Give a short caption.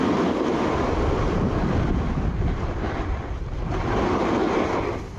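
Wind rushing over a chest-mounted action camera's microphone, mixed with the scrape and hiss of an alpine carving snowboard's edge cutting through groomed snow.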